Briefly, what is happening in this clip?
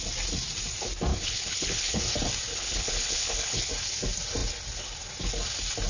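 Sliced onions sizzling in hot sunflower oil in a steel kadai while they sauté, with a spatula stirring and scraping them against the pan now and then.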